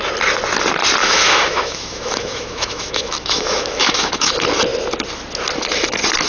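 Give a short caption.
Paper envelope being torn open and handled.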